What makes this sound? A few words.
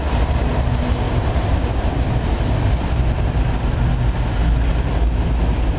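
freight train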